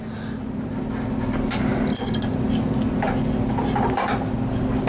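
Small metal bike parts and tools clinking and tapping about five times during assembly, over a steady low hum that grows louder.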